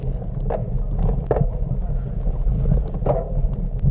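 Steady low rumble of wind on the microphone, with scattered sharp clicks and knocks and faint voices.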